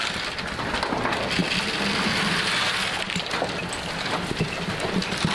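Goat feed pellets rattling and crunching against a plastic feed trough right at the microphone: a dense, steady patter with many small clicks, like rain on a surface.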